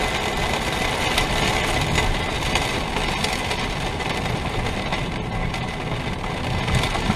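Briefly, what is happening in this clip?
Strong thunderstorm wind whipping, a steady rushing noise with many small ticks in it.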